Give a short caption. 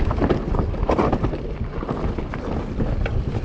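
Mountain bike riding fast down a rough trail: a steady rumble of wind and tyres.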